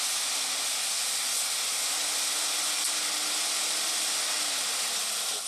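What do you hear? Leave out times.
Fendt 936 Vario and Fendt 714 Vario tractors working together under heavy load to pull a deep plough: a loud, steady diesel drone with a strong high turbo and fan hiss.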